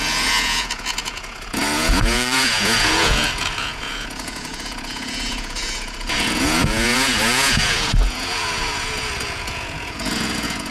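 Dirt bike engine revving hard in two bursts, about one and a half seconds in and again about six and a half seconds in, its pitch sweeping up and down, with a few sharp knocks during the bursts. A steady rushing noise fills the gaps between the bursts.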